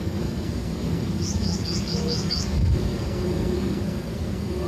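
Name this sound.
bird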